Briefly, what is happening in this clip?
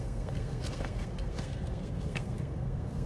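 Steady low rumble of a car driving, heard from inside the cabin: engine and tyre noise.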